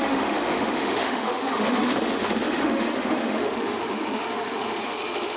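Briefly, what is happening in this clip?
Big Thunder Mountain Railroad's mine-train roller coaster running along its track: a loud, steady rumble and rattle of the cars and wheels on the rails.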